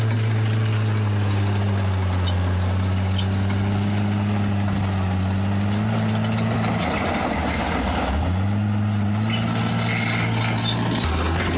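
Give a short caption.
Komatsu D31P crawler bulldozer's diesel engine running steadily under work.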